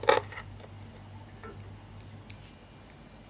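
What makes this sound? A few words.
tapping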